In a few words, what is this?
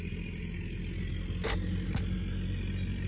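tractor engine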